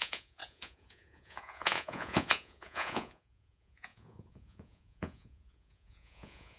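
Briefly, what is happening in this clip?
Irregular metallic clicks, clinks and short scrapes of hand tools and small steel parts against the cast-iron body of an old Tutti Frutti fruit press as it is taken apart.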